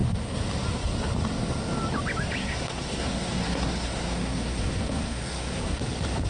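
Outdoor ambience of wind and rustling vegetation, a steady hiss, with a short high bird chirp about one and a half seconds in and a few faint clicks.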